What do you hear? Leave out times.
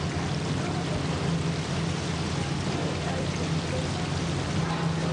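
Food frying in a commercial deep fryer, the oil bubbling and sizzling steadily.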